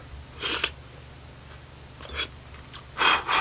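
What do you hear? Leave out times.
A man blowing on hot ramen noodles held up on chopsticks to cool them. It starts with a longer puff of breath.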